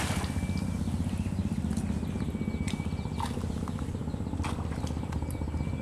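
The tail of a cast net's splash into the pond right at the start, then a steady low rumble with a few faint clicks and short high whistles while the net sinks.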